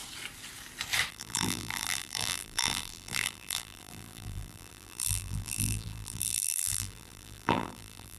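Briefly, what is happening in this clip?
Metal spoon stirring cocoa cereal balls coated in melted chocolate in a glass bowl, scraping and clinking against the glass in irregular strokes.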